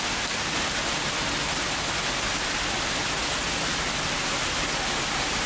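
Steady, even hiss of outdoor street ambience with no distinct events.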